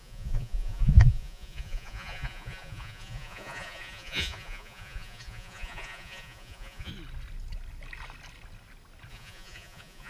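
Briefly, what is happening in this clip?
Kayak being paddled.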